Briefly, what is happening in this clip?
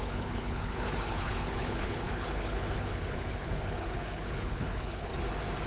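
1959 Massey Ferguson 65's 3.3-litre four-cylinder diesel engine running steadily under load while pulling a two-furrow reversible plough through the soil.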